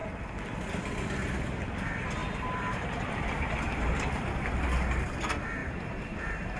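Truck engine rumbling as it passes close by, over steady street traffic noise and background voices; it is loudest about four to five seconds in.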